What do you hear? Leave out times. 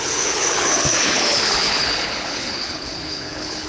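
Freewing L-39 Albatros RC jet's 80mm electric ducted fan, driven by an inrunner motor, whining at speed as it flies past.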